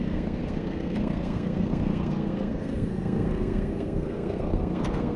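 Strong wind buffeting the microphone, a gusty low rumble with a faint steady drone underneath.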